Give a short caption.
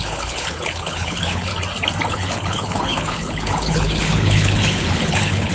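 Shallow water trickling over a wet concrete yard.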